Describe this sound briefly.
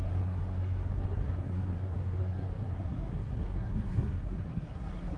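Street traffic: cars passing on a road.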